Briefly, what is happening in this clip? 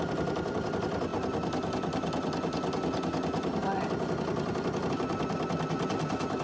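Single-needle Brother PE800 embroidery machine stitching at speed: a rapid, even needle chatter.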